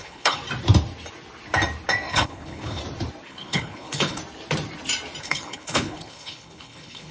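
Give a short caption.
Dishes and glasses clinking and clattering as they are set into the wire racks of an open dishwasher: a string of separate knocks.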